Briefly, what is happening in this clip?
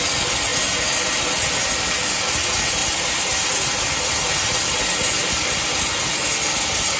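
Sawmill band saw running, a steady hissing mechanical noise that does not change.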